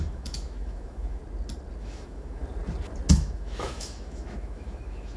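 A few scattered clicks from working a computer keyboard and mouse, the loudest about three seconds in, over a faint steady low hum.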